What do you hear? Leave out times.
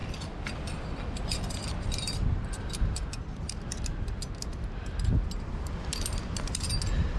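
Metal climbing gear clinking and jangling: aluminium carabiners and cams knocking together on the harness rack in many quick, irregular clinks as the climber handles a quickdraw. A steady low rumble runs underneath.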